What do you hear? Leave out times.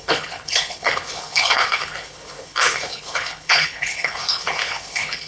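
Close-miked eating with the hands.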